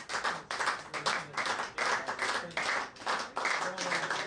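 A small group of people applauding, many hands clapping together in a dense, steady patter, with a few brief voices among it.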